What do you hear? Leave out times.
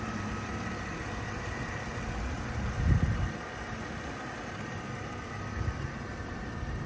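Mercedes-Benz CLK350's 3.5-litre V6 idling steadily, heard from the open engine bay.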